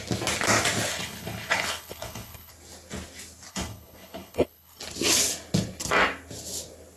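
Hands gathering tarot cards and sliding them over a plastic tablecloth: scattered light taps, rustles and brushing. Small ceramic jug ornaments are moved and set on the table, with the loudest knock about six seconds in.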